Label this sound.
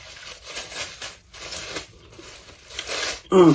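plastic wrapper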